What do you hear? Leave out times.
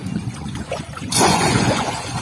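Water sloshing as a person wades through shallow floodwater.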